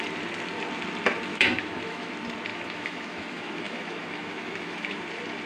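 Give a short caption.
Onion, carrot and freshly added chopped capsicum sizzling in ghee in a frying pan. A few sharp knocks stand out.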